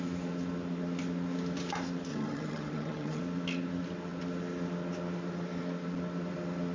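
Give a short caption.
Fuel oil from an oil-burner filter canister being poured through a plastic funnel into a plastic bottle, with a few light knocks, over a steady machine hum.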